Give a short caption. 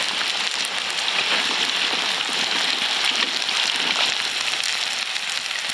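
Glazed chicken pieces sizzling in a hot cast-iron grill pan over a fire: a steady hiss that slowly dies down.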